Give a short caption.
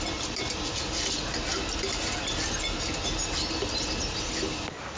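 A metal spoon scraping and tapping inside a stainless steel saucepan as rice is pushed out into a glass bowl, making repeated short scrapes and clicks.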